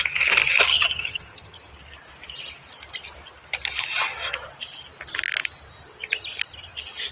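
Close handling noise: rustles, scrapes and sharp clicks of hands on the phone and a fishing rod and line, loudest about half a second in, with a short scraping hiss about five and a half seconds in.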